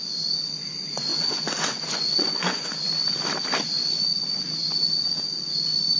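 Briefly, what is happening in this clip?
Insects droning with one steady high-pitched tone that wavers slightly.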